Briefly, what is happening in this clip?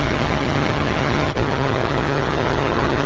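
Heavy rain falling on a car's roof and windscreen, heard from inside the cabin as a steady, dense hiss.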